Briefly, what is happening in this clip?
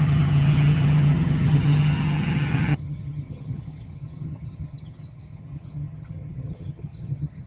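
Songbirds chirping in a garden.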